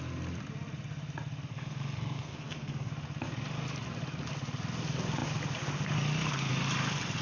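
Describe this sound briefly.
KTM Duke 200's single-cylinder engine running at low revs over rough ground.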